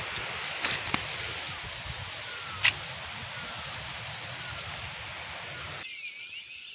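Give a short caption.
Outdoor field ambience.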